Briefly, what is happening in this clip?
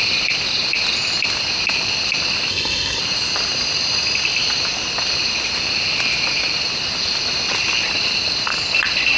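Frogs calling in short, sharp clicks, some single and some in quick runs, over a steady high-pitched chorus of crickets and other insects.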